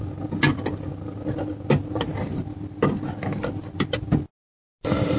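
Metal spatula clicking against a steel cooking pot, a handful of sharp taps a second or so apart. After a brief drop-out near the end, a steady sizzle of the curry frying as it is stirred.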